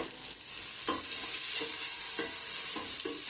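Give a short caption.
Onion dropped into hot cooking oil in a pot, sizzling suddenly and steadily as it fries.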